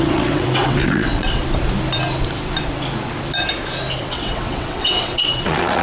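Metal fork and spoon clinking and scraping against ceramic plates while eating, a scattered handful of sharp clinks over a steady low hum. Near the end a louder rushing noise rises.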